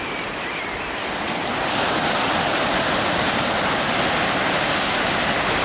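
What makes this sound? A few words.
surf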